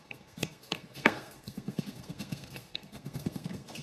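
Irregular light tapping and knocking, with one sharper, louder knock a little over a second in.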